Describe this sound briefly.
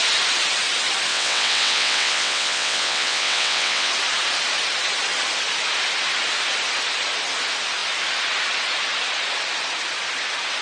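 A steady rushing hiss.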